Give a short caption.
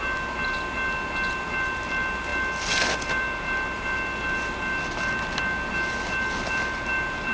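Horn of an oncoming freight train's lead locomotive, a BNSF SD70MAC.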